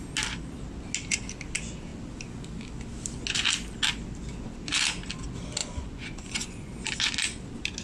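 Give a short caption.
Small Lego-compatible plastic building bricks being pressed and snapped together by hand: irregular sharp clicks, some in quick clusters.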